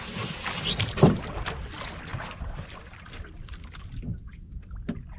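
Knocks and clatter on a small wooden outrigger boat as gear is handled in the hull. There are scattered light clicks, one louder knock just over half a second in, and a steady noisy background.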